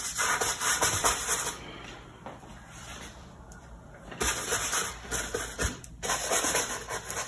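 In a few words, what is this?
paintbrush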